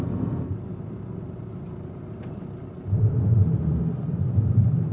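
Low rumble of a Nissan NV200 camper van driving, heard from inside the cabin. About three seconds in it gives way to a louder, uneven low rumble.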